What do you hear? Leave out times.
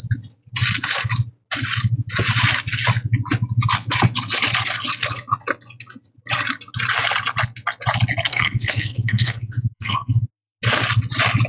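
Thin rice paper rustling and crinkling in irregular stop-start bursts as it is unfolded and smoothed flat by hand.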